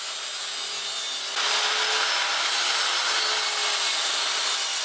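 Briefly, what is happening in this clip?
Corded circular saw running under load and cutting wood.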